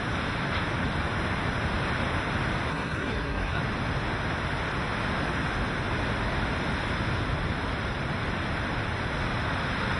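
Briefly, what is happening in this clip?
Hurricane-force wind and driving rain, a steady dense rush with no let-up, the gusts buffeting the microphone.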